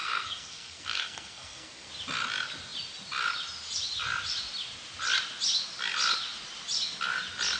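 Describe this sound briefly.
Toco toucan calling over and over.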